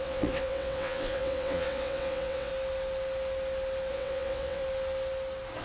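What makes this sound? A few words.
tone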